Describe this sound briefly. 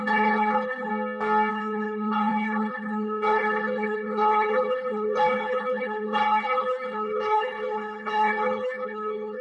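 A 92 cm bronze church bell, cast in 1985 by the Karlsruher Glockengießerei with strike note A-flat (as'), swinging and ringing in its tower.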